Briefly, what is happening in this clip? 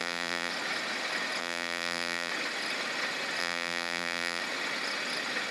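Steady, faint outdoor night ambience: an even hiss with a faint, regular high-pitched chirping running through it. No thunder is heard.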